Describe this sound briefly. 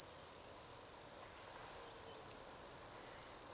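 Common grasshopper warbler reeling.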